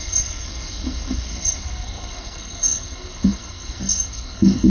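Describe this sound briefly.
Marker-on-whiteboard drawing: scattered short knocks and taps as the pen strikes and drags across the board, with insects chirping steadily in the background.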